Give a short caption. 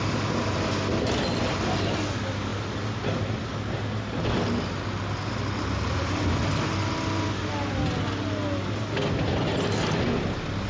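Heavy diesel engine of an articulated dump truck running steadily while its raised body tips out a load of soil.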